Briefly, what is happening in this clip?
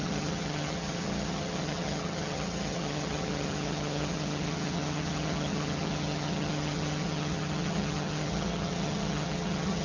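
Steady electrical mains hum with constant hiss on the soundtrack of an old videotape transfer. No game sounds stand out.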